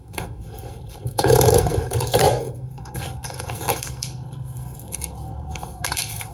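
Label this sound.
cardboard box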